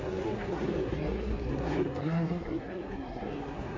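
A steady low rumble from a long, moving escalator, with the murmur of people's voices over it.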